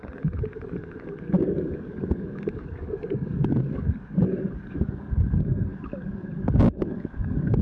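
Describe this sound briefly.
Gusting wind buffeting the microphone over sloshing water.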